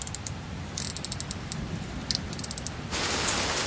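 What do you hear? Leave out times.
Runs of quick ratcheting clicks from a mantel clock's movement as its hands are turned by hand.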